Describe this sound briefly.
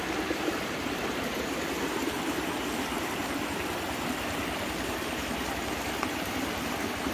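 Steady rush of flowing water, an even noise with no breaks.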